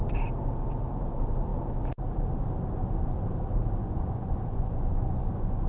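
Steady road and engine noise inside a moving car's cabin, mostly a low rumble. The sound cuts out for an instant twice.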